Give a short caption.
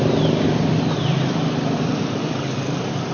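A motor vehicle's engine running at a steady low hum, slowly fading as it moves away, with a few faint, short, high falling chirps over it.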